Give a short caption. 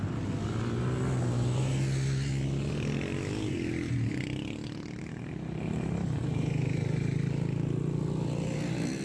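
Several dirt bike engines revving and accelerating past one after another, often overlapping, their pitch climbing and dropping with each throttle change and gear shift.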